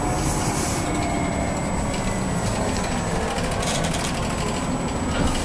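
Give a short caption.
Inside a Solaris Urbino 18 articulated city bus under way: steady engine and road noise with occasional rattles, and a faint whine that slowly sinks in pitch.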